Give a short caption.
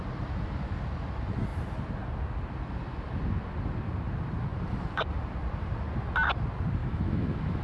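Freight train of boxcars rolling slowly away around a curve: a steady low rumble.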